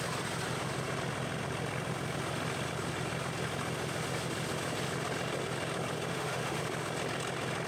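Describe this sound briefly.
Class 37 diesel locomotive's English Electric V12 engine working hard under power ("thrash"), heard from the train it is hauling.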